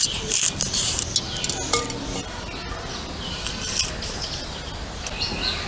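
Green chili being cut on a boti's curved blade: a quick run of crisp cuts in the first second and a half, then a few scattered cuts and clicks up to about four seconds in.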